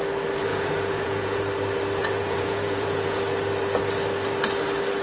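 A spatula stirs and mixes shredded cabbage, potatoes and fried fish-head pieces in a pot, giving soft scrapes and a couple of light clicks. Under it runs a steady hum and a faint even hiss.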